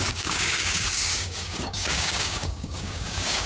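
A hook-and-loop (Velcro) strap ripping, with seat-cover fabric rustling, as the cover's hook Velcro is pulled and pressed onto the carpet under the seat. There are two rasping stretches, a longer one in the first half and a short one about two seconds in.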